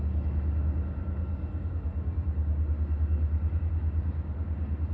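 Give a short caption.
Diesel-hauled passenger excursion train running by: a steady low rumble of locomotive and rolling cars.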